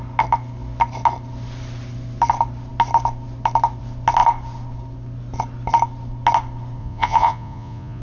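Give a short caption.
Carved wooden frog percussion instrument played with its wooden stick.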